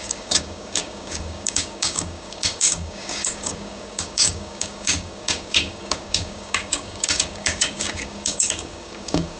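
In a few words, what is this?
slime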